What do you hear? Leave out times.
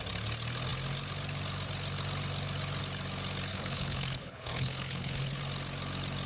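Curtiss P-40 Warhawk's V-12 piston engine idling with its propeller turning.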